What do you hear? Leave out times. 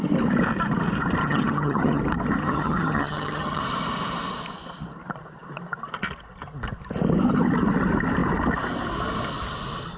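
Scuba diver breathing through a regulator underwater.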